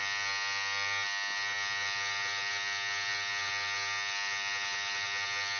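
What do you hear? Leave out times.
Air scribe buzzing steadily as its stylus chips rock matrix away from a trilobite fossil.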